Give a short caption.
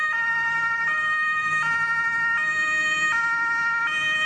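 German two-tone ambulance siren (Martinshorn) sounding on an emergency run, alternating steadily between a high and a low pitch.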